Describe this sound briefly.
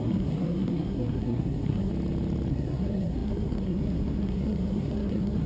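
North American AT-6D's Pratt & Whitney R-1340 Wasp radial engine and propeller running steadily in flight, heard from inside the cockpit as an even, unchanging drone.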